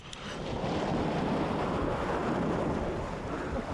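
Ocean surf washing against rocks: a steady rushing that swells about half a second in, with wind buffeting the microphone. A few sharp clicks sound right at the start.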